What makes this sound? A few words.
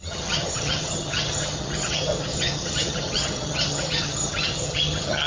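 insects and birds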